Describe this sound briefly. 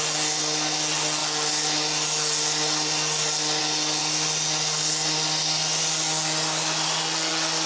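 Dexter Power 230 W random orbital sander with a 125 mm disc running while sanding a wooden log: a steady motor hum under the hiss of abrasive on wood.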